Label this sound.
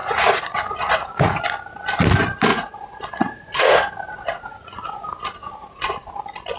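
pastry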